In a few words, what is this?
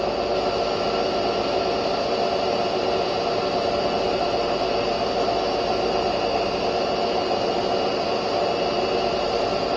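washing machine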